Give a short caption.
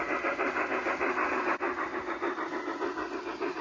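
Large-scale garden-railway model steam locomotive pulling coaches along outdoor track, making a quick, even rhythmic clatter as it runs.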